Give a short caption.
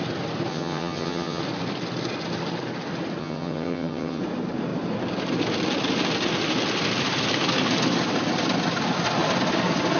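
Automatic car wash heard from inside the car.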